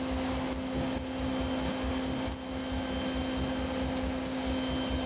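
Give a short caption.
X-FLOC M99 insulation blowing machine running steadily, blowing loose rock wool through a corrugated hose: a steady rush of air over a constant hum. The level dips briefly a few times.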